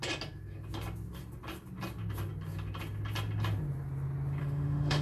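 Light, irregular metallic clicking of wheel lug nuts being threaded onto the studs and snugged by hand with a socket, over a low steady hum.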